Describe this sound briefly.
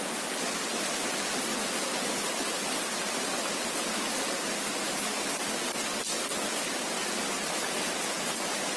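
Steady rain falling: an even hiss with scattered sharp taps of single drops, a few louder ones here and there.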